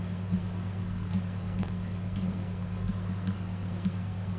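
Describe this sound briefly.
Computer mouse buttons clicking faintly about a dozen times at uneven intervals, over a steady low hum.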